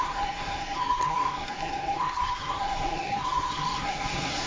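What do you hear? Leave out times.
Japanese ambulance siren.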